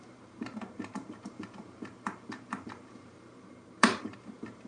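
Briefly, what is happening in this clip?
PinePhone keyboard keys clicking as a finger presses them one after another, testing keycaps that jam and fail to go down.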